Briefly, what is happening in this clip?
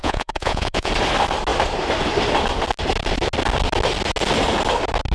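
Norfolk Southern freight train passing close at trackside, covered hoppers and tank cars rolling by with a loud, steady wheel-on-rail rumble and clatter.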